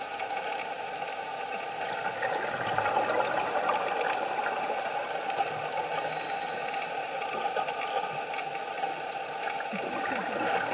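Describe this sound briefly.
Underwater sound from a diver's camera.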